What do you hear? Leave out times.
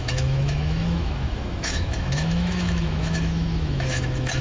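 Bent-wire pan support scraping and rubbing against the stainless steel rim of a wood gas camp stove as it is moved by hand, in several bursts.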